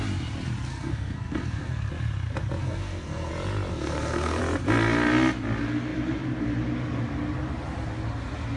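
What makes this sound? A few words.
car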